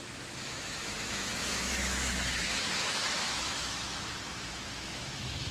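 A car drives through shallow floodwater and passes close by. The hiss and swish of its tyres in the water swells to a peak about two seconds in, with a low engine rumble, then fades as it moves away.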